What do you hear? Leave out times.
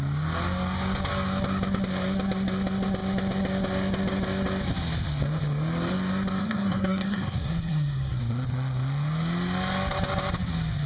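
Lifted pickup truck's engine revving up and down repeatedly as it claws up a steep muddy hill climb.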